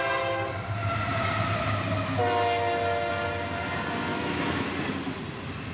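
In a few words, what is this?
train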